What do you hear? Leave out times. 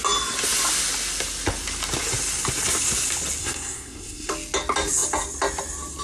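Metal measuring cup and mixing bowl clinking and scraping as dry ingredients are measured out at a kitchen counter. There are many short clicks and stretches of hissing rustle.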